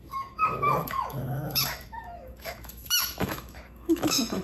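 A rubber squeaky dog toy squeaking several times as dogs bite and tug at it, mixed with short dog vocal sounds.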